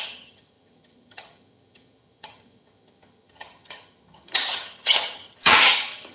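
Pump-action foam-dart blaster being worked and fired: a few light handling clicks, two rasping pump strokes, then one loud sharp shot near the end.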